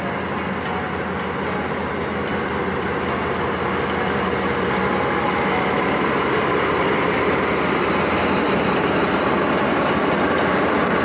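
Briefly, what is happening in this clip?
Model train with a D19E diesel locomotive running past, a steady engine-like drone with a few constant low tones.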